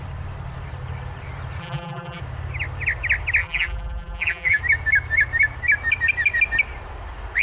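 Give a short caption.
Northern mockingbird singing: a string of varied phrases, each a quick run of repeated notes.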